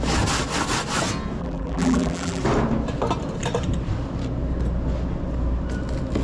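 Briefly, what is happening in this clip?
Scraping and rubbing of kitchen tools on a hard surface.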